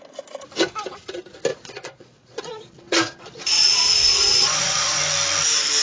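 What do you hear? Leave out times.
Hand tools working the oil pan bolts under the engine: irregular metal clicks and knocks of a wrench or ratchet.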